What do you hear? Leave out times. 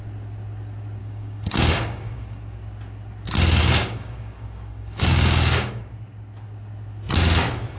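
Pneumatic rivet gun hammering solid rivets into the aluminium skin of an RV-10 horizontal stabilizer against a hand-held bucking bar: four rattling bursts.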